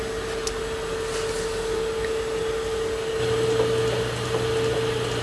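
A faint, steady electrical hum-like tone, with a lower hum joining about three and a half seconds in.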